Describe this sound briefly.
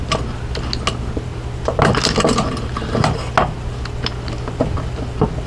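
Hand pop-rivet gun being squeezed repeatedly, giving sharp metallic clicks as its jaws grip and pull a 3/16 aluminium rivet's mandrel, spreading the rivet.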